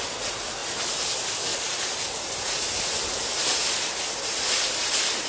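A sheet of aluminium foil crinkling as it is spread over a large cooking pot, with a few sharper crackles in the second half, over a steady rushing noise of wind on the microphone.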